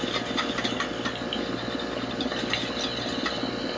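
Water bubbling in a glass dab rig as a hit is drawn through it, a steady rapid gurgle over a low hum.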